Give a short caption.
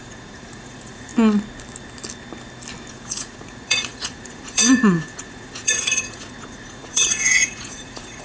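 Metal fork clinking and scraping against a plate while eating, in scattered sharp clicks.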